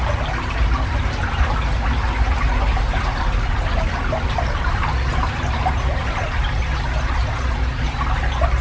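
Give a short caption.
Shallow stream trickling and babbling over stones and debris between concrete channel walls.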